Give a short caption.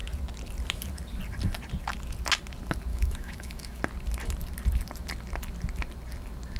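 Yorkshire terrier puppy chewing and licking minced raw meat, close to the microphone: a run of irregular small mouth clicks and smacks with no steady rhythm.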